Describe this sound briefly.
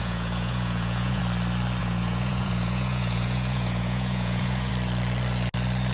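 A modified 60 hp John Deere tractor's diesel engine running hard and steady under heavy load while it drags a chained weighted sled.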